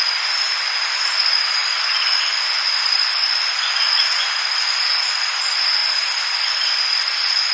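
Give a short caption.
Tropical night insect chorus: a steady, unbroken high cricket trill over a dense hiss of many insects calling together.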